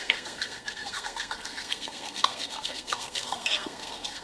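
Teeth being brushed with toothbrushes: quick, faint back-and-forth scrubbing strokes.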